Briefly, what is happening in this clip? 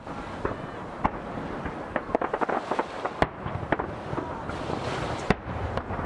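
Aerial firework shells bursting over the sea: about half a dozen sharp bangs echoing off nearby mountains.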